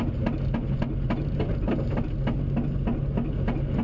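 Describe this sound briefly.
Rally car engine running at a steady pitch, heard from inside the cabin.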